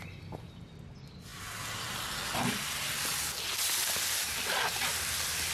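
Oiled raw ground beef sizzling against a hot cast-iron griddle. The hiss starts suddenly about one and a half seconds in, swells around the four-second mark, and has a few soft knocks over it.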